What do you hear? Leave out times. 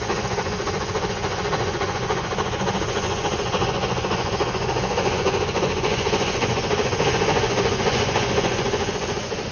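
Metre-gauge steam locomotive running on the rack line, its working noise growing louder as it approaches.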